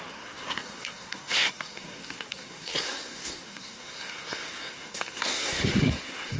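Footsteps and scuffs of someone walking, over a faint background of night insects chirping in an even pulse. A louder rustle with low thumps comes about five and a half seconds in.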